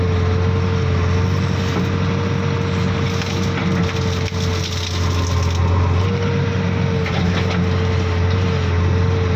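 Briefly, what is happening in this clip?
JCB 3DX backhoe loader's diesel engine running steadily under work, with a continuous whine that wavers slightly now and then over a dense, coarse mechanical noise.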